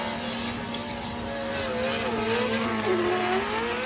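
A NASCAR V8-powered GT86 drift car and a Miata drifting door to door, their engines revving up and down as the throttle is worked, over a haze of tyre noise.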